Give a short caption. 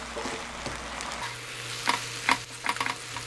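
Spicy marinated chicken and vegetables sizzling in a nonstick wok while being stirred with a wooden spatula and chopsticks.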